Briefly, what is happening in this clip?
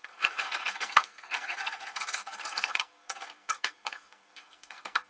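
A knife scraping and chipping at thick ice around a freezer drawer that is frozen shut.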